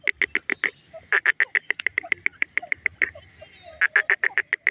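Grey francolin calling: fast runs of short, sharp notes, about seven a second, in three runs with brief pauses between them.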